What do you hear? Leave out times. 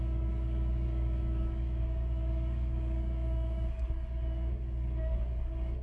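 John Deere mini excavator's diesel engine running steadily, heard from inside the closed cab, as the boom and swing are worked.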